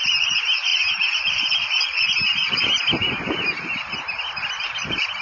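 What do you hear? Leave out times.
A group of oystercatchers calling without a break: rapid, shrill piping notes that overlap one another.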